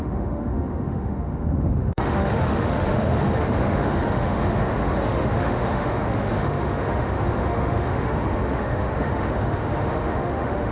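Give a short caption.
Formation of four military helicopters flying overhead.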